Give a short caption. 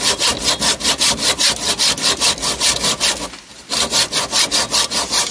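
Hand saw cutting through an old weathered wooden plank, in fast, steady back-and-forth strokes with a few short pauses.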